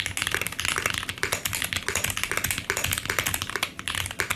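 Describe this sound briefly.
Fast typing on a 60% Polaris mechanical keyboard with an aluminium plate, ePBT keycaps and foam installed, its keys fitted with a mix of about twenty different switch types.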